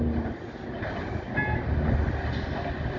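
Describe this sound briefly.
Diesel-hydraulic track machinery replacing railroad ties, a Nordco TRIPP tie machine among it, running with a steady low rumble.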